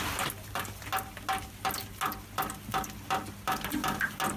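A regular ticking, about three ticks a second, each tick a sharp click with a short ringing tone.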